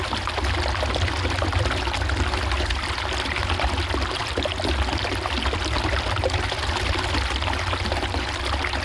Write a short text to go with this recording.
water running down through a pipe from a mountain waterbank